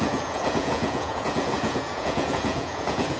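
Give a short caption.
A WDG4D diesel locomotive's horn sounds one long blast.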